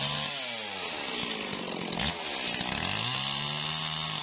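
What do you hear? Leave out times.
Stihl MS440 two-stroke chainsaw limbing the leafy branches of a felled tree.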